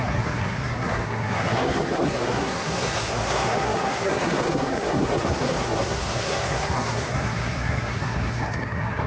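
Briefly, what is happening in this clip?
Shallow stream rushing over pebbles and gravel, with wind buffeting the microphone and a low steady hum underneath.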